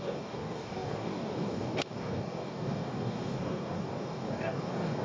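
A golf club striking a ball off the tee once, a single sharp crack about two seconds in, over steady surf and wind noise.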